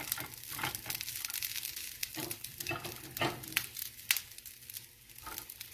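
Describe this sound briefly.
Broccoli florets going into hot oil in a frying pan, sizzling.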